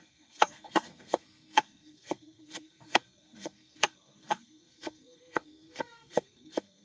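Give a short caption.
Large kitchen knife chopping a bamboo shoot into thin strips.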